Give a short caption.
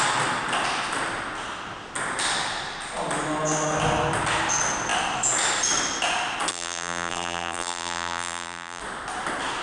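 Table tennis ball clicking back and forth off bats and table in a steady practice rally, with more ball clicks from other tables in the hall.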